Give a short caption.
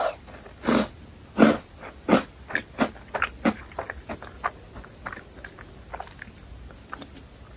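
Crisp meringue cookies being bitten and chewed.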